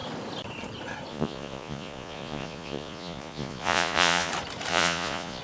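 Plastic tarp rustling and crinkling in two bursts, about three and a half and four and a half seconds in, over a steady outdoor hiss; a single sharp knock about a second in.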